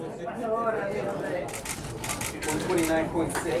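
Several people talking indistinctly in a room, with scattered light clicks; a man's voice comes in clearly near the end.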